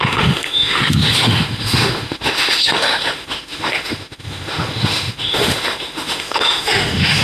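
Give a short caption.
Indistinct voices of a group of students talking, coming and going in loud patches.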